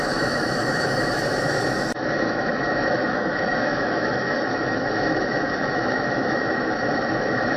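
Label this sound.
gas torch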